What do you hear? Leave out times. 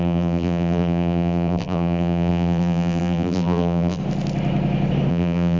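John Deere XUV865R Gator's diesel engine idling steadily, with scattered metal clanks and knocks as the plow mount is handled.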